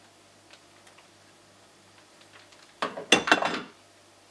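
Something knocked over with a short clatter of several hard hits, about three seconds in, lasting just under a second.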